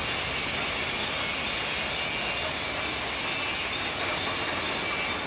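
Steady running noise of a 150-ton rubber moulding hydraulic press's power pack, its electric motor and hydraulic pump idling with a faint high whine over a low rumble.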